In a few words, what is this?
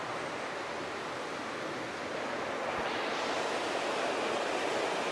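creek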